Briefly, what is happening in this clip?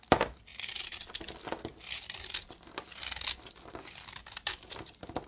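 A utility-knife blade cutting and scraping through a dry, cracked bar of brown soap in repeated crunchy strokes, crumbs scattering.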